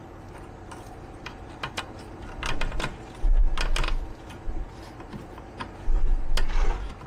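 Scattered light clicks and taps of hands working a rubber breather hose onto a plastic cowl intake tube, with a couple of dull low rumbles.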